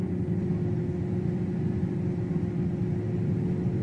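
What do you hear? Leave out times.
John Deere combine running while harvesting wheat, heard from inside the cab.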